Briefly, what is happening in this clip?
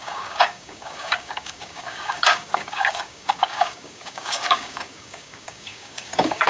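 Plastic Fisher-Price Chatter Telephone pull toy being handled: scattered light clicks and ticks from its plastic parts.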